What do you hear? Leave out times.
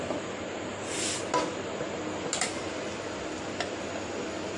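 A steel spoon clicking against a ceramic plate a few times while scooping soft butter.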